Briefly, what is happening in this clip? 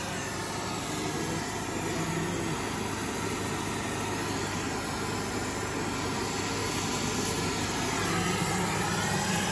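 Oxy-fuel torch flame hissing steadily while melting a Drill Tec carbide hardfacing rod onto the heels of steel horseshoes. Its tone drifts slowly up and down.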